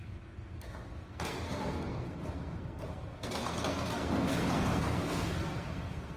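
Springboard thumping under a diver's approach and takeoff, then the splash of her entry into the pool a little over four seconds in, fading away.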